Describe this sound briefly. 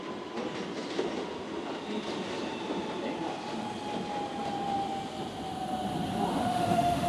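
Keihan 3000-series electric train pulling into a station: its traction-motor whine falls steadily in pitch as it slows.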